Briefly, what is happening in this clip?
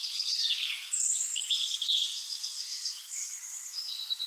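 Songbird singing.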